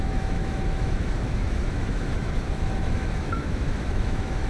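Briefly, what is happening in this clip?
Steady low rumble and hiss of outdoor background noise, with a faint hum that comes and goes.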